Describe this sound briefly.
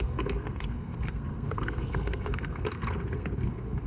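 A deer buck eating from a plastic bucket at close range, chewing and crunching its feed in a run of irregular sharp clicks.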